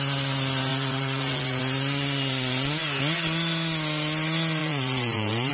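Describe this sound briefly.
Stihl MS 660 two-stroke chainsaw running under load as its chain cuts into the trunk of a trembesi (rain tree) at the base.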